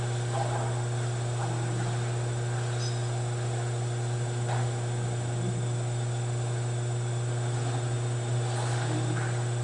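Steady low electrical hum, with a few faint small knocks scattered through it.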